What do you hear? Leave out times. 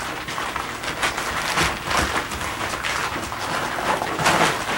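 Springer spaniel puppies pawing and tugging at a paper pee sheet on a tatami floor: continuous papery rustling and crinkling with many small scratches and scuffles.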